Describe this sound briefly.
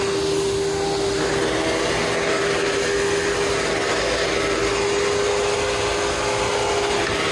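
Panasonic MC-V574500 (Power Wave) upright vacuum cleaner running, a steady motor whine under an airflow hiss that swells and eases again and again.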